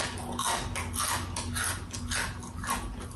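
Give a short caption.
Close crunching and chewing of a buttered Doritos tortilla chip.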